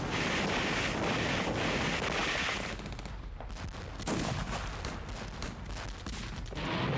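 Battle gunfire: rapid rifle and machine-gun shots, with one sharp, louder shot about four seconds in. A low steady drone comes in near the end.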